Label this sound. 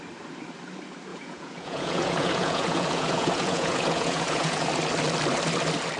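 stream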